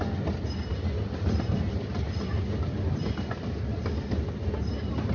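Ride-on park train running, heard from inside an open wooden passenger car: a steady rumble with frequent clicks and clatter of the wheels on the track.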